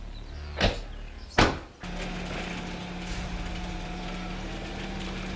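Two car doors shutting with sharp thuds about a second apart, then a BMW 3 Series sedan's engine idling steadily.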